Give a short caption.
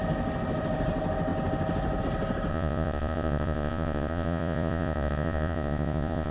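Helicopter engine and rotor heard from inside the cabin, loud and steady: a rapid rotor chop under several high whine tones that shift slightly in pitch a couple of times.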